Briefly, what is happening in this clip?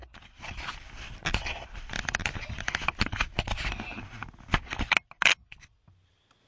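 Handling noise on a camera mounted on an RC truck.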